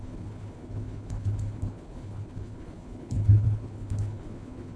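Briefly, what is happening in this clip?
Scattered, irregular small clicks of computer input at a desk, over a steady low hum.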